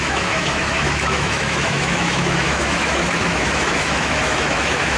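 Steady rain falling on the shelter roof, an even hiss with faint scattered drip ticks, over a steady low hum.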